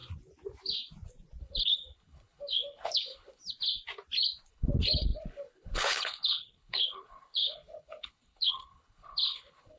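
A bird chirping over and over, one short call every half second to second. Under it come the rustle of hands working loose potting soil and roots, and one sharper scrape about five and a half seconds in.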